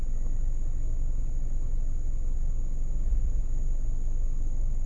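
Steady low rumble with a thin, steady high-pitched whine above it; nothing starts or stops.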